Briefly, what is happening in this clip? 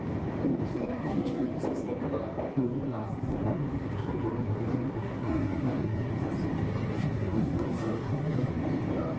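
Intercity train running at speed, heard from inside behind the driver's cab: a steady rumble of wheels on rail with scattered sharp clicks as the wheels pass over the track.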